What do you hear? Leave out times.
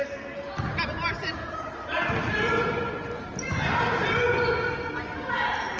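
Basketball bouncing on a gym floor during play, with shouting voices, all echoing in a large gym.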